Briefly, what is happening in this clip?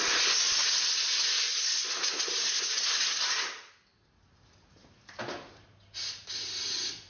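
Metal tools clinking and knocking as a bearing puller is worked on an induction motor's rotor shaft.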